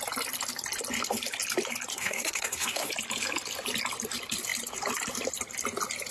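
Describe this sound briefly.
Steady splashing and trickling of water from a small floating solar fountain spraying into a garden basin, mixed with rain dripping.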